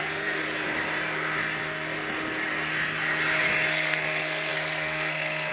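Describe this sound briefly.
A small engine running steadily with a constant low hum.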